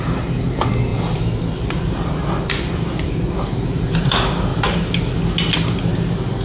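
Scattered small clicks and taps from handling a Nokia 6700 Classic mobile phone: the battery pressed into place and the metal back cover slid and snapped shut, the sharpest click about four seconds in. A low steady hum runs underneath.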